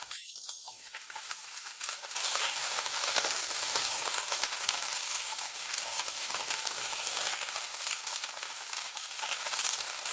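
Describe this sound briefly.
Peeled hard-boiled eggs sizzling as they fry in oil in a frying pan, browning until golden.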